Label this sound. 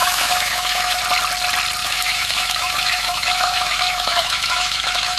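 frying oil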